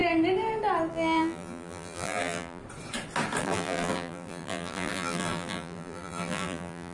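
Biscuits clattering as they are tipped from a glass plate into a plastic food-processor bowl: an irregular run of knocks and clinks starting about one and a half seconds in.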